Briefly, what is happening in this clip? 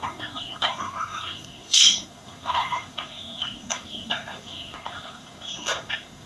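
Two small caged pet parrots chirping and twittering in many short scattered calls, with a few loud shrill calls standing out.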